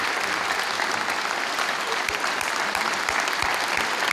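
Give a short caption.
Audience applauding steadily.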